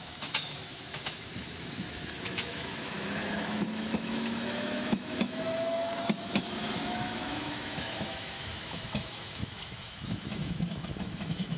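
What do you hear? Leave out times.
Fukui Railway 770-series and 880-series articulated trams passing on the line, the wheels clicking sharply over the rail joints.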